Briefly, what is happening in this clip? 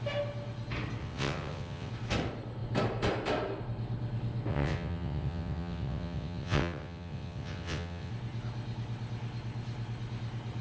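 Loose sheet-metal trunk floor panel knocking and clattering as it is shifted and pressed into place for a test fit, in scattered sharp knocks, over a steady low hum.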